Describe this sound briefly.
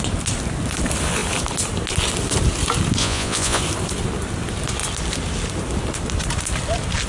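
Open wood fire of twigs and sticks crackling, with frequent irregular sharp pops.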